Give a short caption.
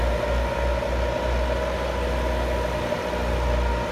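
Massey Ferguson 375 and 385 tractors' four-cylinder diesel engines working hard under load while pulling a rotavator through soil: a steady drone with a throbbing low rumble.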